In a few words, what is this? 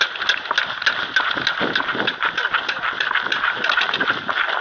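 paintball marker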